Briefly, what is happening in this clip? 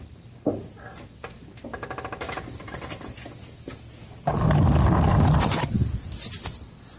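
Honda S2000 rear driveline giving sharp popping clunks as one rear wheel hub is lifted on a jack stand, which the owner puts down to the rear differential.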